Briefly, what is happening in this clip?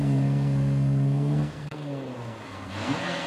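Rally cars passing one after another at full throttle on a gravel stage, three passes in all. Each engine revs up and drops back through gear changes, with a burst of tyre and gravel noise as the car comes closest. One of the cars is a BMW 3 Series (E36) sedan sliding through a bend.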